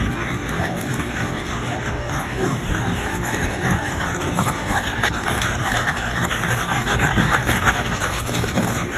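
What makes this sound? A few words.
dog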